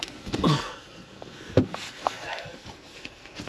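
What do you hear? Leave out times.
Hands knocking, pushing and rubbing at a car's stuck rear side window that won't open.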